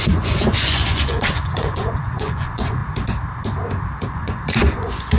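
Pages of a booklet being leafed through by hand: soft, quick paper flicks and rustles, with one louder tap near the end.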